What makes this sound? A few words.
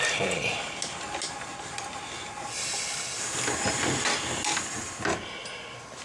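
lathe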